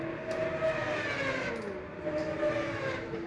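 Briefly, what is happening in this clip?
Supersport racing motorcycle engines at high revs. Their pitch and loudness swell and fall away in about four waves as the bikes run past.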